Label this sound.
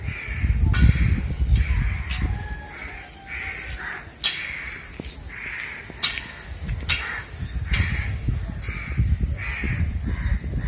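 crow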